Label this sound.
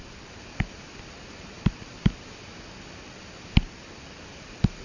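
stylus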